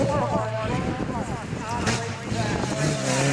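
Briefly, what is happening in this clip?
Engines of several compact pickup race trucks revving on a dirt track, their pitch rising and falling with the throttle as they go around.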